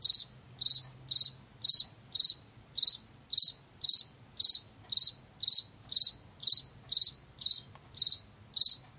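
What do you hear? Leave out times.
Male field cricket calling.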